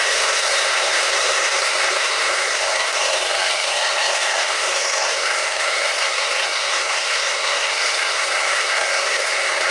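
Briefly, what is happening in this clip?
A steady, even hiss-like noise with faint steady tones in it and no low end.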